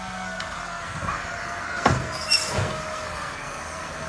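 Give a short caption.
Garbage truck running.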